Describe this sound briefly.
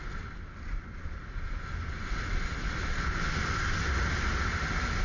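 Wind rushing over the camera's microphone with the skis hissing and scraping through hard, chopped off-piste snow during a fast descent.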